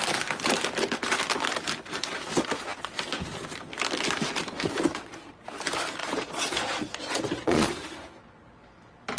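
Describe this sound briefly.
Crinkling and tearing of packaging as a sealed product box is opened.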